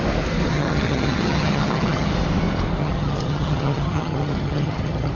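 City street ambience: a steady low rumble of road traffic mixed with wind buffeting the microphone.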